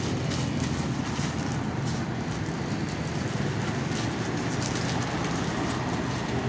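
A steady low engine hum, with light crackling and tearing of the paper wrapping being stripped off a new motorcycle tyre.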